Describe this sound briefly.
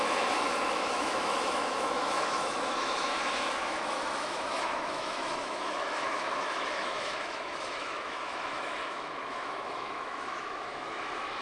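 Turbine-powered large-scale RC model helicopters, Bell JetRanger and Bell 429, flying overhead together: a continuous turbine whine mixed with rotor sound.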